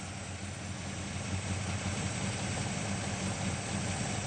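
Ford Ranchero's carbureted Ford V8 idling steadily, cold and running on the choke.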